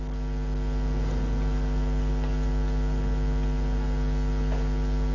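Steady electrical mains hum: a low, even buzz with a ladder of overtones, loud and unchanging.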